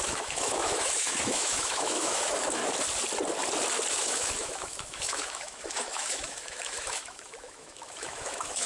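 Rushing river water mixed with wind noise, a steady hiss that swells and eases and drops away for about a second near the end.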